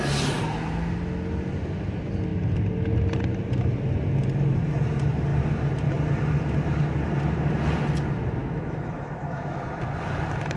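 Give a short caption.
Car engine and road noise heard from inside the cabin.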